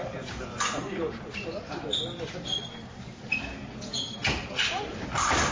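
Épée bout on a raised piste: sharp stamps and footwork knocks, with short high metallic rings of the steel blades meeting. Near the end comes a louder burst of noise as a touch is scored.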